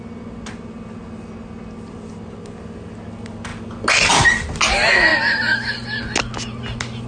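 A cat and puppy startling: about four seconds in, a sudden loud hiss-like burst, then wavering animal cries for about a second and a half, with a couple of sharp knocks. Before that there is only a steady low hum.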